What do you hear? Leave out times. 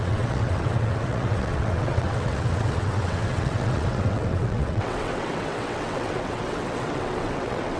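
Lake surf breaking and rushing, with wind on the microphone.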